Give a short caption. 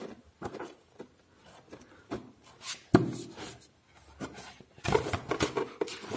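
Pages of a thick softcover book being leafed through: soft paper rustles and flicks scattered throughout.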